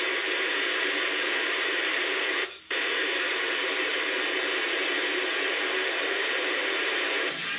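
Steady receiver hiss from an RTL-SDR software-defined radio tuned across the 11-metre CB band, played through small desktop speakers. The hiss breaks off briefly about two and a half seconds in and stops near the end.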